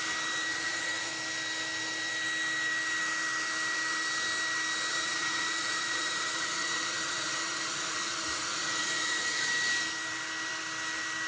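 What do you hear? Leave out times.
Handheld hair dryer running on high: a steady whine with a strong high tone over rushing air, the rush swelling and easing a little as the dryer is waved back and forth.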